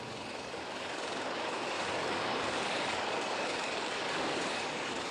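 Westland Navy Lynx helicopter in flight: a steady rush of rotor and turbine noise with a faint high whine, swelling over the first couple of seconds and then holding.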